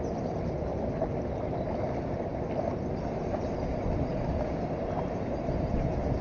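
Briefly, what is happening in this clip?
Steady low rumble of wind buffeting the microphone over the rushing flow of a river.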